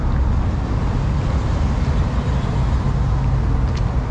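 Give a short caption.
Road traffic: cars driving across a railroad level crossing, a steady rumble of tyres and engines.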